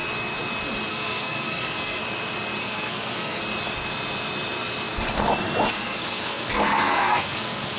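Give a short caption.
Vacuum cleaner running with a steady whine, its metal wand held at a boxer dog.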